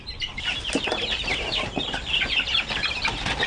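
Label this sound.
chicken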